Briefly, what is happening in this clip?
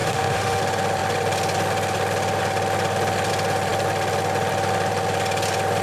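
Cine film projector running steadily, a mechanical whirr whose pitch stays the same throughout.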